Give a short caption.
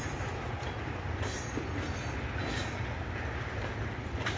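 Freight cars of a Norfolk Southern mixed manifest freight train rolling past: a steady low rumble of wheels on rail.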